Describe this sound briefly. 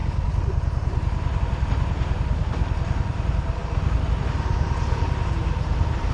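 Harley-Davidson Street 750's V-twin engine running at low speed on a rough dirt road, its firing pulses steady throughout.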